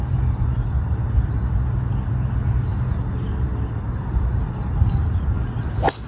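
Golf cart running steadily with a low rumble. There is a single sharp click near the end.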